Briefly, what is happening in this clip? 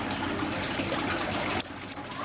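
Siri-siri songbird calling.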